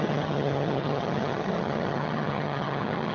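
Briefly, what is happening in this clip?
Steady rumble of a moving vehicle heard from inside.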